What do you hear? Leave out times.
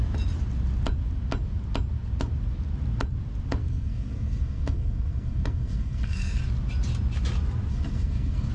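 Cleaver chopping roasted meat on a thick wooden chopping block: sharp knocks at irregular intervals, sometimes in quick runs, over a steady low rumble.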